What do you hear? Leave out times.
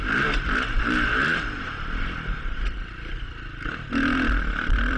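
2015 KTM 350 XCF-W four-stroke single-cylinder dirt bike engine being ridden hard off-road, the revs rising and falling again and again under throttle, with rattles and knocks from the bike and terrain throughout.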